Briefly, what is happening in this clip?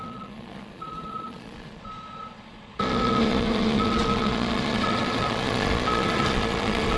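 Reverse alarm of a Peterbilt cabover blower truck beeping evenly over its idling diesel engine as the truck backs up onto a trailer.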